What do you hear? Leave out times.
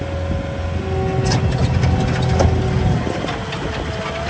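Caterpillar 236D skid steer loader's diesel engine running hard as the machine drives and works its bucket.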